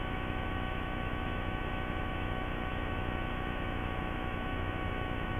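Steady electrical hum and buzz made of several constant tones over a low noise bed, unchanging throughout: the background noise of the nest camera's audio feed.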